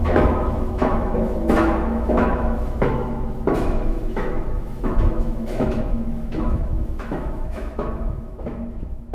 Montreal: Tour de l'Horloge - Tour de l'Horloge
equipment used: Edirol R-09
Tour de l'Horloge clock tower and ascending stairs
6 June 2008